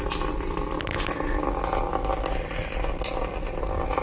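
Lever briquette press squeezing a wet sawdust and coffee-grounds mix, pressing the water out. It is faint, with a short crackling squelch about a second in.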